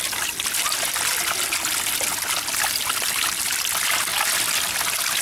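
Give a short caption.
A mass of small puti barbs flapping and splashing in shallow muddy water: a steady dense crackle of tiny splashes over trickling water.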